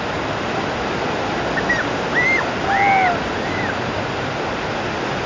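Ocean surf breaking and washing steadily on a beach. A few short calls that rise and fall in pitch come in the middle.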